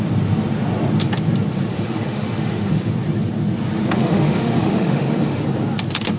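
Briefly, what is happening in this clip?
Car driving on a snowy road, heard from inside the cabin: a steady low rumble of engine and tyres, with a few sharp clicks.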